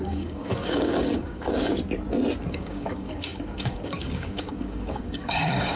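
Close-miked eating of saucy spicy noodles: a few wet slurps in the first half, then smaller wet mouth clicks from chewing, and another slurp near the end.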